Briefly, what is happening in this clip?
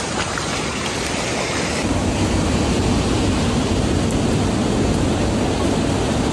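Surf surging and washing over rocks in shallow water.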